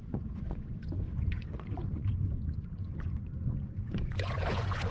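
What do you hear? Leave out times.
A low rumble of wind on the microphone.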